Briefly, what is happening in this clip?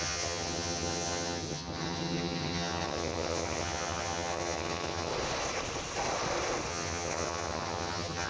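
Wind rushing over an action camera's microphone and a snowboard scraping over hard, icy snow while riding down a piste. Loud and steady.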